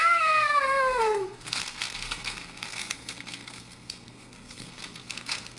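One long high-pitched vocal cry that rises and then falls over about a second and a half. Then a plastic bag crinkling and chocolate chips pattering into a plastic mixing bowl of cookie dough, as a stream of small clicks and rustles.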